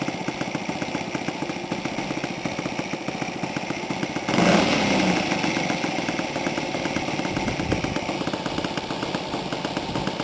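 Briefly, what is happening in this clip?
Thunder Tiger 91 model-airplane glow engine idling steadily on the ground with a big propeller.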